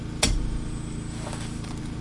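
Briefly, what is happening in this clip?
A hammer striking the top of a half-inch rebar grounding rod: about a dozen sharp metal blows at an uneven pace, driving the rod down into compacted gravel.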